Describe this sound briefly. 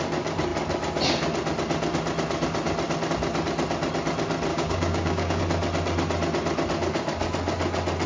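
CNY E900 computerized embroidery machine stitching a design: a fast, even clatter of needle strokes over a steady motor hum.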